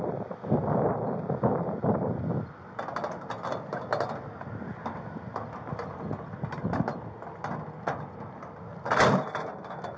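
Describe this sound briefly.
Scuffing and knocking of a body-worn camera rubbing against the wearer's clothing as he moves.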